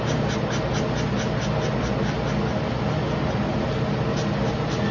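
Felt-tip marker rubbing and scratching on paper as small areas are coloured in black, over a steady low hum.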